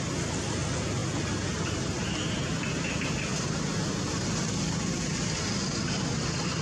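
Steady outdoor background rush, heaviest in the low range, with a few faint, short high chirps. It cuts off suddenly at the very end.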